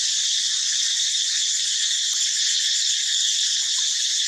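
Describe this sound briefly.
A steady, high insect drone throughout.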